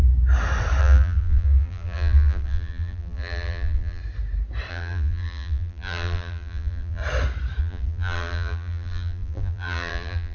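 A woman breathing hard and gasping from exertion as she rests and then lifts a kettlebell, with a loud breath about every second or so.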